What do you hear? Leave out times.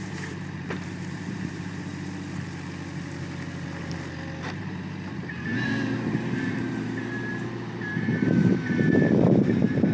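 Kubota diesel engine of an Avant 635 compact loader running steadily while it works its 4-in-1 bucket.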